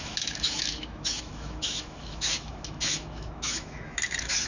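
Aerosol spray-paint can hissing in short bursts, about nine in a row at roughly two a second, for a light first coat of paint on a brake drum.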